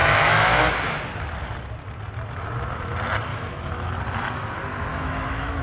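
Drag racing car's engine running at high revs, loudest in about the first second, then dropping away to a lower, steady engine sound.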